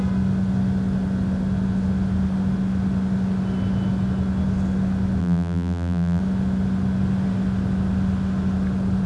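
Steady low hum with no change in pitch or level, over faint background noise.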